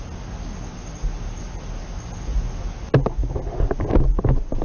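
Wind rumbling on a rifle-mounted camera's microphone, then, about three seconds in, a sharp click followed by a run of irregular loud thumps and knocks: handling noise as the air rifle is gripped and swung.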